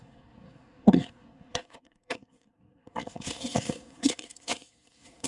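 Thin puddle ice breaking under a boot: a few sharp cracks, the loudest about half a second in, then crunching and more cracks as the ice gives way.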